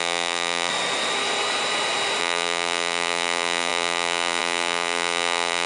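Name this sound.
circular saw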